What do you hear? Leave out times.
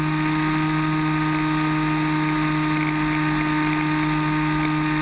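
Multiplex Cularis motor glider's electric motor and propeller running at a steady, even pitch, heard close up from a camera mounted on the plane.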